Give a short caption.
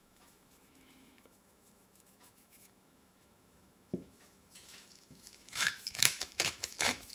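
Black pepper being ground.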